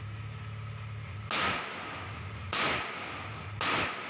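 Three pistol shots fired from a motorcycle, a little over a second apart, each with a short echo, over the steady hum of the motorcycle's idling engine.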